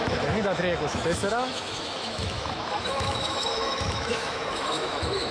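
Basketball bouncing on a hardwood gym floor: a few dull thuds echoing in a large hall, the shooter's dribbles before a free throw.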